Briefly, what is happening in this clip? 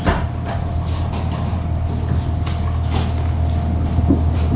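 Steady low room hum with a faint constant tone, under scattered light knocks and clicks.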